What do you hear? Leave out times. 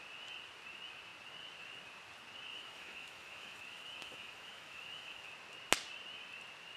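A knife scrapes scales off a small fresh-caught fish in a run of small sharp ticks, over a steady high-pitched outdoor chorus.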